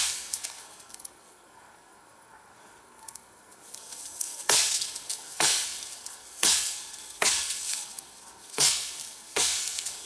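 A heavy 8 mm thick Camillus Carbon V kukri chopping into a log: one chop at the start, a pause of about four seconds, then a steady run of sharp chops about one a second.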